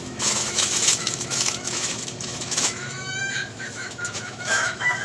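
A chicken calling twice, once about three seconds in and again near the end, fairly faint. Before the calls, plastic packaging rustles and crinkles as items are handled.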